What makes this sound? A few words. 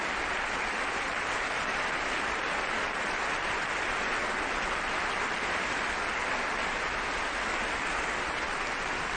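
applause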